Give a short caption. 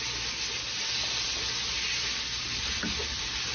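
Steady sizzle of food frying in a pan.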